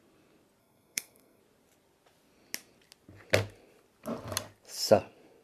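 Two sharp snips of small side cutters clipping the thin wire leads of a ceramic capacitor to length, about a second and a half apart. They are followed by a few louder short bursts of low muttered voice.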